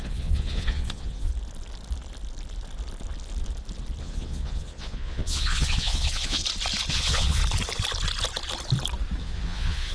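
Water poured in a steady stream onto rice in a metal sieve, a loud splashing hiss that starts about five and a half seconds in and lasts about three and a half seconds, then fainter sloshing as the rice is rinsed. Before the pour, a quieter simmering from a pot of meat and vegetables over a wood fire.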